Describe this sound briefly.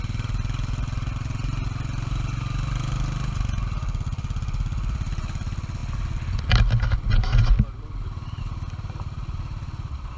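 Royal Enfield Bullet Electra 350 twin-spark single-cylinder engine running steadily as the bike rides a rough dirt track.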